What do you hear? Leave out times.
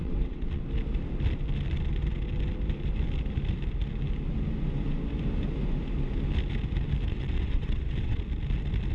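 Audi RS3's turbocharged five-cylinder engine running hard at track speed over 100 mph, heard from inside the cabin. The engine note is mixed with a steady roar of wind and tyre noise.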